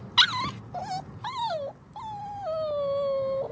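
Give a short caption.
Puppy whimpering and whining: about a dozen short high cries, most sliding down in pitch.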